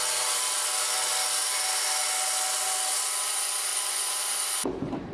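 Bandsaw running and cutting through a long wooden blank: a steady whine with many tones. It cuts off abruptly about four and a half seconds in, and a single sharp knock of a hammer striking a carving chisel follows near the end.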